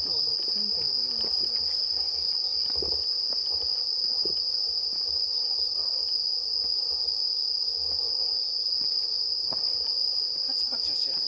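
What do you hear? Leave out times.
Chorus of night-singing insects: a steady, high-pitched trill with no break, with scattered faint clicks and taps.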